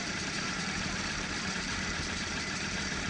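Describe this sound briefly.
Several racing kart engines idling steadily, heard from on board a kart.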